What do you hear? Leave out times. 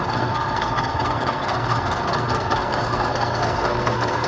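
Milling machine running steadily, its cutter taking a light pass on a clamped steering arm.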